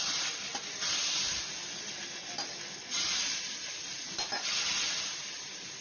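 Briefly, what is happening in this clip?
A hot oil tempering of panch phoron, bay leaf and dried chillies is scraped from a small metal karai into a pot of chana dal.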